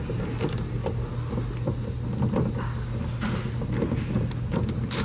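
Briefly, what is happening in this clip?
3/8-inch drive ratchet on a T30 Torx extension, clicking as it backs out the tail light's mounting bolts.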